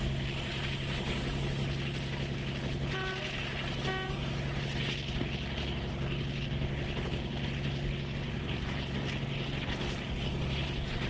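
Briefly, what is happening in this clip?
Twin Maybach V12 diesel engines of Class 42 Warship D821 working hard at the head of the train, heard from an open carriage window.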